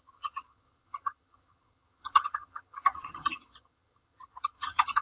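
Computer keyboard typing: a few scattered key clicks, then quick runs of keystrokes about two seconds in and again near the end as a search word is typed.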